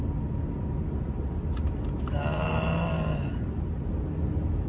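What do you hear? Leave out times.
Steady road and engine rumble inside a moving car's cabin.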